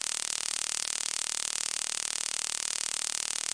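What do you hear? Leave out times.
Steady, even hiss of static that does not change at all, with no distinct events in it.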